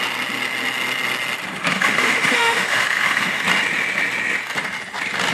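Battery-powered Thomas & Friends Trackmaster toy train running on its plastic track: a steady motor whir that grows louder about two seconds in.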